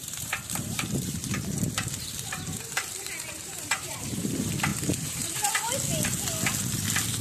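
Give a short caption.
Street noise picked up on a moving bicycle after rain.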